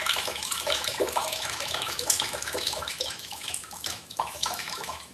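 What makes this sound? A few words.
running water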